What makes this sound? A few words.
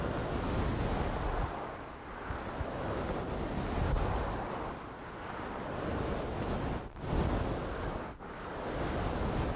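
tuning fork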